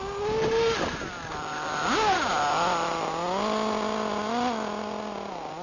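Small nitro engine of an RC car revving, its pitch rising and falling several times as the throttle is worked, then dropping away near the end.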